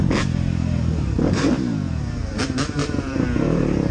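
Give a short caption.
Dirt bike engine heard from the rider's seat, its revs rising and falling over and over as it is ridden through the gears, with frequent sharp knocks and rattles.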